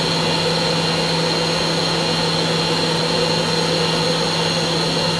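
Steady electrical hum and hiss with a faint high whine, unchanging throughout, with no distinct clicks or tool sounds.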